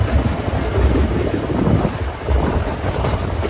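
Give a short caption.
Steam-hauled passenger train's coaches running along the line: a steady rumble with irregular clicks and clacks of the wheels over the rail joints, heard from a coach's open veranda.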